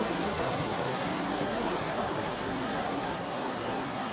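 Ocean surf washing onto the beach, a steady even rush with no distinct breaks.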